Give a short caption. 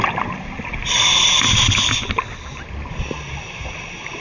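Scuba regulator breathing underwater.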